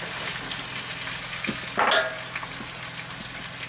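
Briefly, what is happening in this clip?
Diced red potatoes sizzling as they go into a hot cast-iron skillet on a gas burner.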